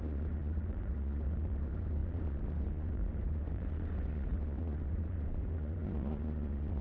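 Opel Commodore A race car's engine running hard at speed along a straight and into a bend, heard loud from inside the cabin.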